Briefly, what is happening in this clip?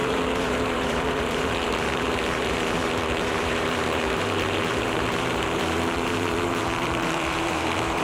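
Maddox Jets Hurricane 100-pound-thrust valved pulsejet running on gasoline.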